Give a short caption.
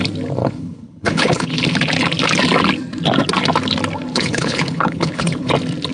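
Red dirt being crumbled by hand into a tub of muddy water: crackling crumbs and grit splashing and trickling into the water, in irregular bursts with brief pauses.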